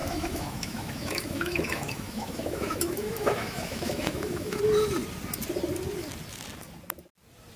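A dove cooing faintly in a run of low, wavering hooting notes, with a few light clicks, cutting off just before the end.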